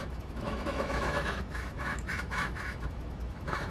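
A coin scraping the scratch-off coating off a lottery ticket in quick, repeated short strokes.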